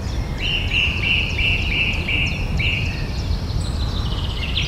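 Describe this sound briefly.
Small songbirds singing in short, separate phrases, several of them fast trills, over a faint steady low background rumble.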